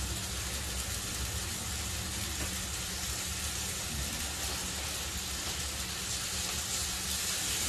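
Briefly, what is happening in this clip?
Thin ground-beef patty sizzling steadily in an oiled cast iron griddle pan, with a low steady hum underneath.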